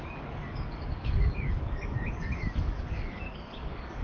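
Wild birds chirping, many short quick calls throughout, over a steady low rumble of wind buffeting the microphone, which is the loudest sound.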